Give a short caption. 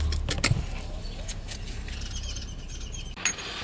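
Socket wrench with an extension being worked on the bolt of an air-conditioning hose fitting: irregular metallic clicks and scrapes of the tool on metal.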